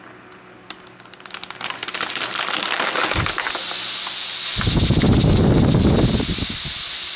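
A flameless heater pouch reacting with water inside a sealed MealSpec heater bag. Crackling and fizzing start about a second in and build into a steady, loud hiss of very hot steam venting from the top of the bag and its steam holes, with a low rumble partway through.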